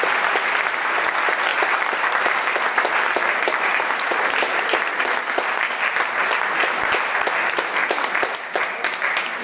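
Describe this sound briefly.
Audience applauding.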